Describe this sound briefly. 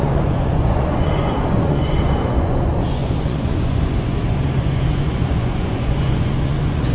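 Loud, steady machinery noise in a metalworking shop, with a constant low hum and a few brief high metallic squeals.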